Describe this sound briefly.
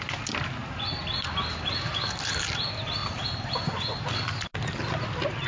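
Crisp crunching and chewing as bites are taken from a deep-fried frog, heard as scattered sharp clicks.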